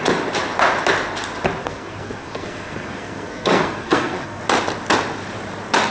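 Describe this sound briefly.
Irregular sharp knocks and clatters, some in quick pairs, from hands-on work in a bakery: hard objects such as trays, pans or utensils being set down and handled.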